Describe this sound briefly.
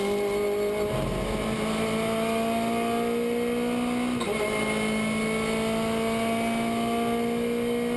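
Renault Clio Cup race car's four-cylinder engine at racing revs, heard from the cockpit.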